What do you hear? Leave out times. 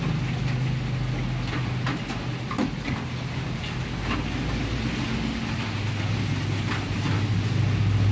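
Steady low rumble of a gas wok burner running, with a few sharp kitchen clatters.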